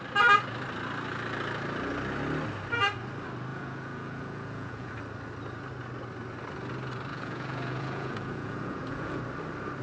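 Motorcycle engine running steadily while riding, with two short horn beeps, one about half a second in and another about two and a half seconds in.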